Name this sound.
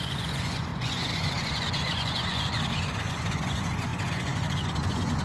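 RC car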